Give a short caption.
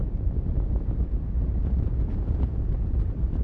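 Wind buffeting the microphone of a camera mounted on the hood of a moving car: a steady, loud, low rumble that covers the car's own road noise.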